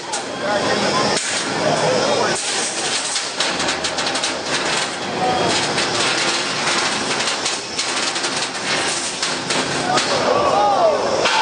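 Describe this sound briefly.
An antweight combat robot's spinning blade weapon whining at a high pitch, the whine coming and going, with scattered knocks and clatter of the small robots striking each other and the arena, over steady crowd chatter.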